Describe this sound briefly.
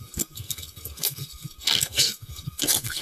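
Plastic Gundam model-kit parts clicking and scraping as fingers work a hand part loose.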